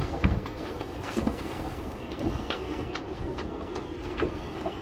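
Oil siphon hose being handled at the engine's oil filler: irregular light clicks and knocks over a steady low rumble.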